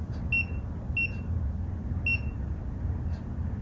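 TENS 7000 unit's keypad beeping as its buttons are pressed: three short, high-pitched beeps at uneven intervals, each one confirming a keypress while the stimulation settings are entered.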